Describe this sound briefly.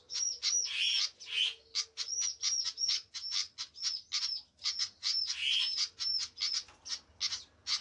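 A caged Malaysian pied fantail calling noisily: short, high chirping notes repeated in quick succession, almost without pause, with many sharp clicks in between.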